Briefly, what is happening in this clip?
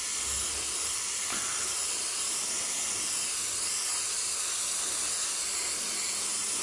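FA-180X gravity-feed airbrush (0.3 mm nozzle) spraying thinned acrylic paint: a steady, even hiss of air with a lot of air let through, so that the paint dusts a little.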